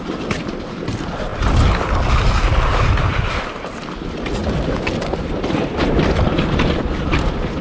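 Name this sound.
wind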